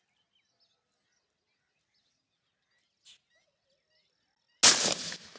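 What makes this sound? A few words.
shotgun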